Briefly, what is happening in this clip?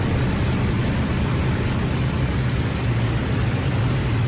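Avro Lancaster bomber's four Rolls-Royce Merlin engines running with a steady drone: a dense, even rush of noise over a constant low hum.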